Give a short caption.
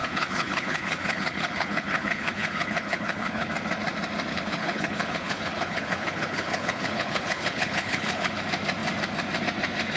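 ALCO diesel locomotive engine working hard as it hauls a passenger train, throbbing with a fast, steady beat while it pours black exhaust.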